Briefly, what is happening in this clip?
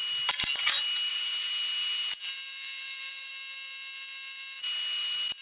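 AC TIG welding arc on aluminium buzzing at full pedal, the AC frequency set down to 60 Hz with a balled tungsten on dirty aluminium.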